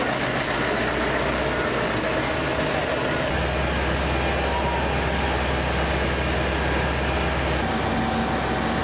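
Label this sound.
fire truck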